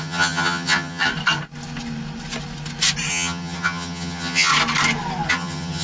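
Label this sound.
clinking objects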